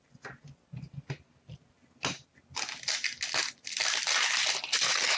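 Foil trading-card pack wrapper being torn open and crinkled: a crackling that starts about two seconds in and is loudest near the end. Before it, a few soft clicks of cards being handled.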